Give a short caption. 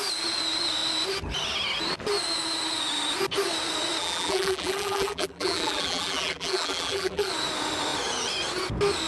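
Bosch GSB 18V-EC brushless cordless drill boring into a wooden beam with a wood auger bit, on the last bar of its 18 V battery.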